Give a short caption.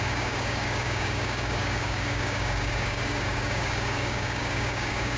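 Steady hiss of white and pink noise over a low, steady hum.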